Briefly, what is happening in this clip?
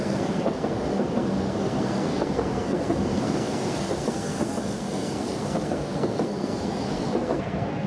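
N700-series Shinkansen bullet train running past on an elevated track: a steady rush of wheels on rail with a low steady hum underneath.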